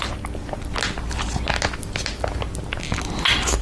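Soft mouth sounds and small crinkles of a plastic fruit-purée squeeze pouch being sucked and squeezed, with scattered faint clicks and one sharper click about three and a half seconds in.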